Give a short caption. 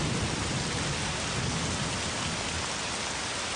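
Heavy rain falling steadily with thunder.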